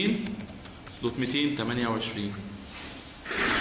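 A man's voice speaking, with a computer keyboard typing short runs of keystroke clicks under it.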